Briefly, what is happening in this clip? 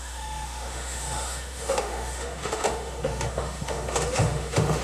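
Hitachi hydraulic excavator's engine running steadily while soil and clods pour from its bucket into a dump truck's bed.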